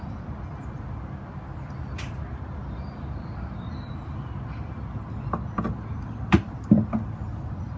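Knocks and taps of a cat playing with a wand toy against a carpeted cat tree: a few sharp knocks in the second half, the loudest two close together, over a steady low background rumble.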